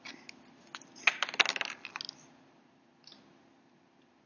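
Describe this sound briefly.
Small clicks, taps and scrapes of felt-tip markers being handled and swapped.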